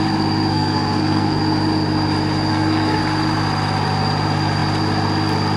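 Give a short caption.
Kubota tractor's diesel engine running steadily under load as it drags a leveling board through a flooded rice paddy on cage wheels.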